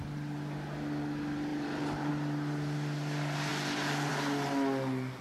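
Twin-engine propeller aircraft at high power on its takeoff run: a steady engine drone that grows louder and drops in pitch as the plane passes, about four and a half seconds in.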